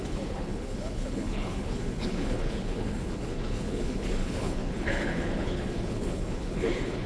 Soundscapes > Indoors
Christmas mass: recorded 12-24-25 with mixpre 6 mkii and low microphones location Milano, italy
church, people, voices